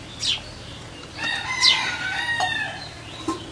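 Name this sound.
rooster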